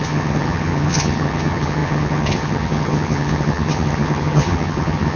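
Covered pot of vegetables cooking on a gas stove: a steady low hiss with about five sharp, scattered ticks and pops, the loudest about three and a half seconds in.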